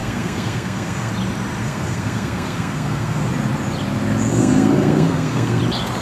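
A low engine hum from a passing vehicle, swelling about three and a half to four and a half seconds in and then fading.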